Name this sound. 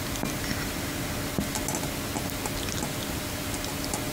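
handling noise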